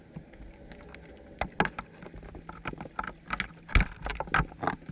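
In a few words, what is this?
chum pot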